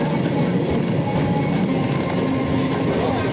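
A 1913 Oslo Sporveier tramcar running along the rails, heard from inside its wooden passenger saloon as a steady rolling rumble, with passengers talking over it.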